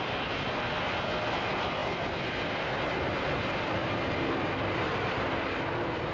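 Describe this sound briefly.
Airbus A340's four turbofan engines at take-off thrust during the take-off roll, a loud steady jet rumble and hiss with faint whining tones.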